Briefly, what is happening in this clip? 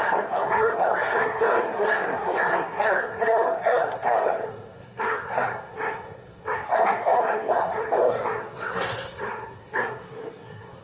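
Shelter dogs barking continuously, with many short overlapping barks.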